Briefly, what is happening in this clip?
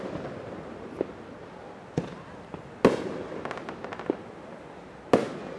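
Aerial fireworks shells bursting at a fireworks display.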